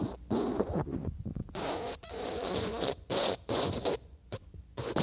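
Wet, diarrhea-style fart sounds in a string of short bursts with brief gaps between them.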